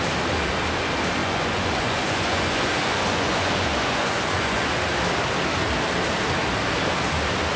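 Steady rushing noise of water from a waterfall and the rocky mountain stream flowing below it.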